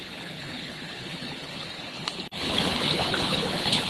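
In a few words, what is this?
running water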